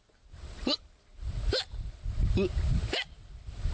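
A man imitating a women's tennis player's grunts: five short, sharp yelps, one a little under every second.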